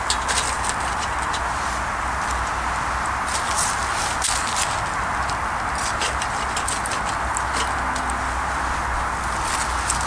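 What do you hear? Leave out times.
Wood fire crackling in a small titanium wood stove, with scattered sharp pops and a few knocks as sticks are pushed down into it.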